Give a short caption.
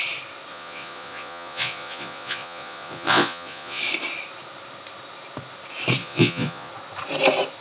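LEGO pieces being handled and snapped together: sharp plastic clicks and taps at irregular intervals.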